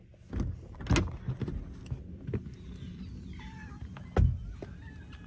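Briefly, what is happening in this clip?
Several hungry outdoor cats meowing for food, many calls overlapping.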